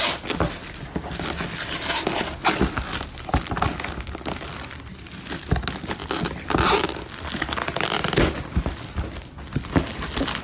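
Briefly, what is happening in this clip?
Clear plastic shrink wrap being pulled and torn off a cardboard box, crinkling in irregular bursts.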